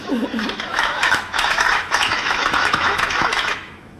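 Audience applauding, many hands clapping together, which cuts off suddenly near the end.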